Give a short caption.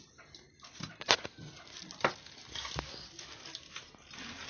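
Lychees being peeled by hand and dropped into metal dishes: a few sharp clicks and taps.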